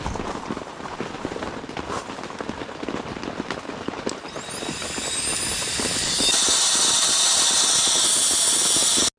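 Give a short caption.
Rain pattering steadily with a crackle of small clicks.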